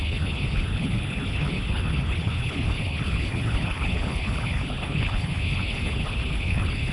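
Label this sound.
frog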